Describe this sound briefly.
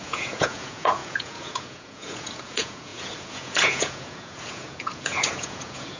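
Scattered hand noises from a person signing: a handful of sharp taps and slaps as the hands strike each other and the shirt.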